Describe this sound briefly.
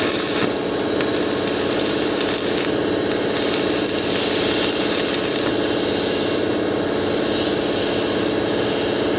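Stick welding on a steel frame: the arc crackling and hissing unevenly over a steady hum.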